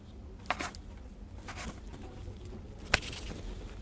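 Plastic dough scraper chopping through a log of dough and knocking on the worktop: four short taps, the sharpest about three seconds in.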